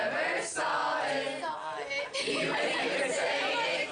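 A class of teenagers singing a Christmas carol together without accompaniment, many voices at once with some chatter mixed in.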